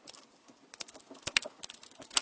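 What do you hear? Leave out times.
Scattered sharp clicks, taps and scraping of hands handling the plastic housing, battery and small screws of a Braun Series 5 electric shaver during reassembly.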